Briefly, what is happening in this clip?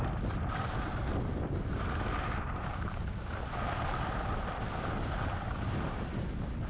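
Wind buffeting a helmet-mounted microphone at speed down a groomed ski slope, a continuous low rumble, with the hiss and scrape of edges on packed snow swelling and fading with each turn.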